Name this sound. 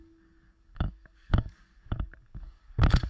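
airsoft rifle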